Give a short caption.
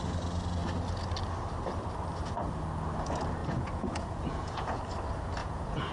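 Scattered light knocks and clicks against an aluminium jon boat hull.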